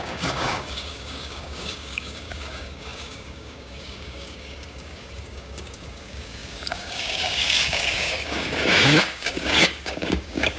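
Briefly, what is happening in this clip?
A hand scraping and grabbing soft, fluffy freezer frost grown from a humidifier, making a dense, irregular crunching and crackling.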